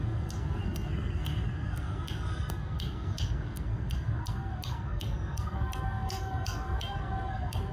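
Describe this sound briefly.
Fish popping and smacking at the water's surface as they take floating food.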